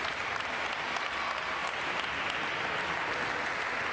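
Audience applauding, steady clapping from many hands.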